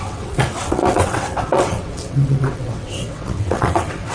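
Hands pulling and patting a sheet of dough on a floured marble worktop: soft rubbing and scraping with a few light taps, the two sharpest about a second in and just under two seconds in.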